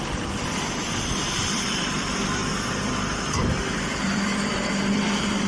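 Hydraulic straw press baler running: a steady machine hum from its motor and hydraulic pump, the hum growing stronger about three and a half seconds in, with a single knock about three seconds in.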